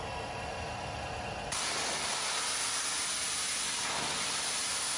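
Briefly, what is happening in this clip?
Promac M36 three-phase electric pressure washer running with a steady hum.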